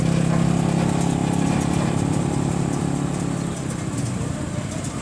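Volvo FM truck's diesel engine pulling a 34-ton load on a lowboy trailer, a steady low engine note that gradually fades over the few seconds.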